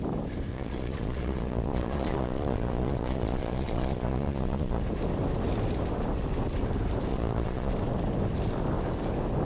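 Wind buffeting an action camera's microphone on a mountain bike in motion, a steady rushing noise strongest in the low range, with many small clicks and rattles scattered through it.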